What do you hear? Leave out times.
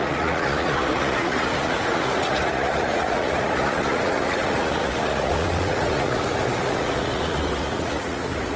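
Steady road traffic noise from cars passing on the street.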